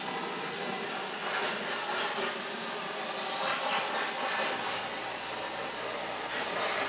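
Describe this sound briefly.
Hypertherm Powermax 30 XP plasma cutter's arc hissing steadily as the CNC plasma torch cuts through 20 gauge mild steel sheet.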